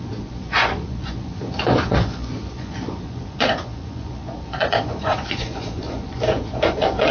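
Scattered small clicks, taps and scrapes of a screwdriver working a screw out of a laser printer's plastic and metal frame, and of gloved hands handling the parts. There is a denser run of quick clicks in the second half.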